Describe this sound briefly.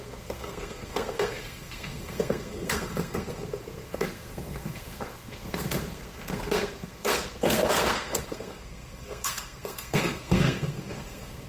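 Plastic clicks and knocks as the rear paper cover of a Casio PCR-T2000 cash register is worked loose and lifted off. The clicks are scattered.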